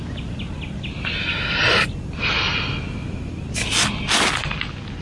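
Old glass bottle grating and scraping against sand and gravel as it is worked out of the ground, with a few faint ticks at first. About three and a half to four and a half seconds in come two or three short, louder rustles.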